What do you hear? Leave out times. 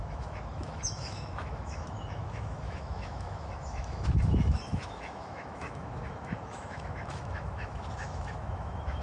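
Ducks quacking among scattered short bird calls.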